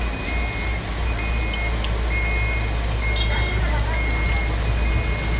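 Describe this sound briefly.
Kobelco RK350 rough-terrain crane's warning alarm beeping repeatedly in short, evenly spaced high beeps over the steady low rumble of its diesel engine.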